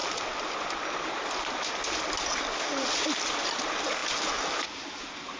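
A dove cooing a few low, short notes over steady background hiss, with scattered sharp clicks.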